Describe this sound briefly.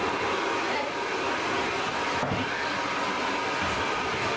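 Hand-held hair dryer running steadily, a rush of air with a steady motor whine, blowing through a curly-coated dog's fur.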